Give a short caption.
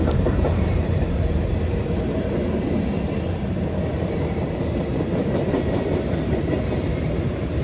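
Freight train passing close by.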